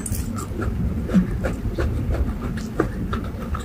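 Close-miked eating sounds of rice with tempe and petai eaten by hand: soft chewing with small, irregular mouth clicks and smacks, and fingers picking food off a ceramic plate.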